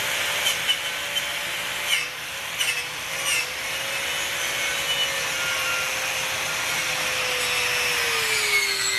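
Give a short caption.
Angle grinder fitted with a wire wheel, brushing slag and spatter off flux-core weld beads on steel plate.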